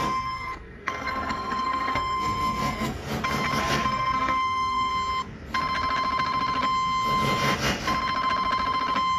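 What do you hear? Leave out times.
Portable 7D HIFU machine beeping a steady high tone while its handpiece fires each line of shots.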